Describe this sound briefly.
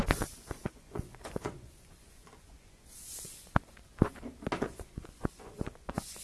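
Irregular clicks and taps from hands handling a miniature model bus and opening its small side doors, with a few brief rustles.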